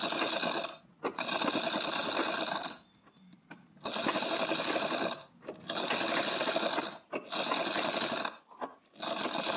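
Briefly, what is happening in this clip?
Sewing machine stitching fabric in seven separate runs with short pauses between them.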